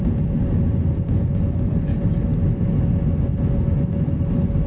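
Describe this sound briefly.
Airbus A321 cabin noise in flight shortly after takeoff, heard from a window seat over the wing: a steady, deep drone of the jet engines and airflow, with one constant hum running through it.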